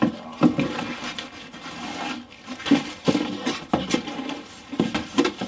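Large cardboard panels being lifted and slid out of a shipping box: irregular scraping, rustling and knocks of cardboard against cardboard.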